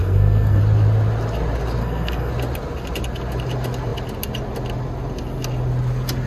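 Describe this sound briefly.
Scattered light clicks and rattles of hands handling a car stereo's bracket, screws and wiring plugs over a steady background hiss.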